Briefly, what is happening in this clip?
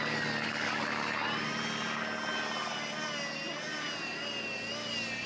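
Radio-controlled model airplane's motor and propeller droning in flight overhead.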